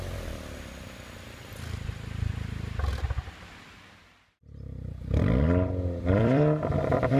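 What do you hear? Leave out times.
Volkswagen Golf R Mk6's turbocharged 2.0-litre four-cylinder through a Fi Exhaust turbo-back valved exhaust with catless downpipe, heard at the tailpipes as it is blipped repeatedly, each rev rising sharply and falling back to idle.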